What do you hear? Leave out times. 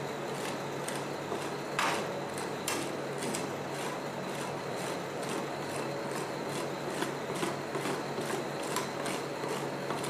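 Metal spatulas tapping and scraping on the frozen steel plate of a rolled ice cream machine, over the machine's steady hum.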